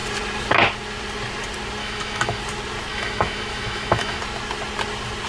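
Small clicks and taps as a screwdriver and screws are worked into the side plate of a Shakespeare Tidewater 30L baitcasting reel. One sharp click comes about half a second in, then a few faint ticks spaced about a second apart.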